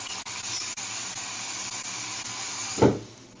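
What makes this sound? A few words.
hiss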